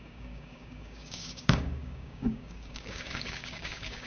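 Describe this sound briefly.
Gloved hands handling a paper cup of rolled ice cream on a steel cold plate.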